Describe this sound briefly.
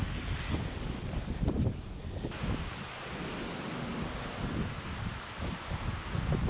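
Wind buffeting the microphone in uneven gusts of low rumble.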